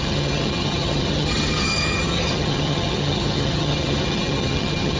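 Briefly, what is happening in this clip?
Table saw running steadily while 2x4 boards are fed through it to cut rabbets.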